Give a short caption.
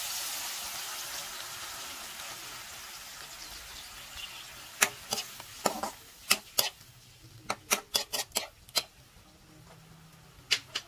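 Spatula clattering and scraping against a wok as vegetables are stir-fried, in quick irregular clicks.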